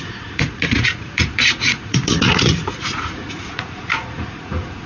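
The plastic hinge parts of a GHD hair straightener clicking and scraping as they are worked apart by hand: a quick run of sharp clicks over the first three seconds, then one more click about four seconds in.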